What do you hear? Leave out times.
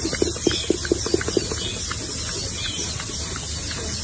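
Macaque chewing and smacking on fruit close to the microphone.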